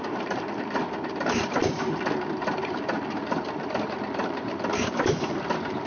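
1917 5 HP Empire hit-and-miss engine running, firing with a sharp bang twice, about three and a half seconds apart, and coasting on its flywheels between. Under it, the chain drive and the two White Mountain ice cream makers clatter steadily.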